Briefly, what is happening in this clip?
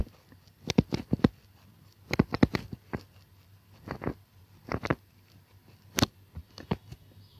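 Stylus tapping and clicking on a tablet screen while words are handwritten: bursts of sharp little clicks, several in quick succession, with short pauses between words.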